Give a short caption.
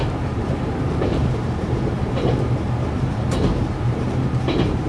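KiHa 187 diesel railcar running at speed, heard from inside the front of the train.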